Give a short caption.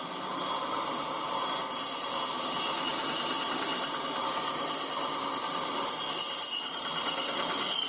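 Ryobi benchtop band saw running steadily while a rack of ribs is fed through its blade: a continuous whine with high ringing tones from the blade cutting through meat and bone.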